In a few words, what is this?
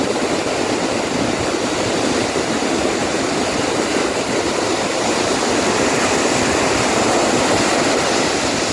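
ocean waves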